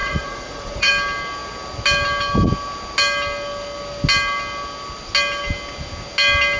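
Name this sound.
crossing bell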